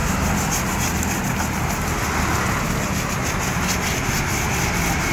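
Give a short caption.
Scrubbing on the fins of a Mercedes-Benz OH1521 bus radiator, a rough steady hiss with faint repeated strokes, over the low rumble of road traffic.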